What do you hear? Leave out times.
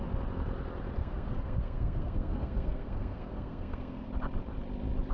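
Sport motorcycle riding slowly over a dirt lot.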